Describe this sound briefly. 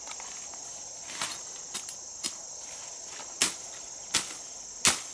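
Insects droning steadily and high.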